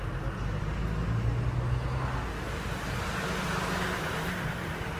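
A white van-type motor vehicle driving past close by: a low engine hum at first, then the noise of the pass swelling to its loudest about four seconds in and easing off.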